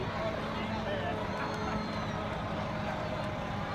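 Parked fire engine's engine running at a steady idle, a low drone throughout, with indistinct voices over it.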